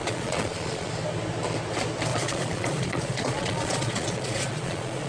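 Hard breadsticks being crunched: scattered sharp crackling clicks that come thickest in the middle, over a steady low hum.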